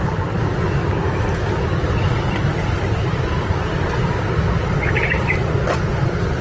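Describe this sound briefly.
Steady low outdoor rushing noise.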